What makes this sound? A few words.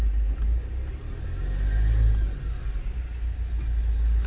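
car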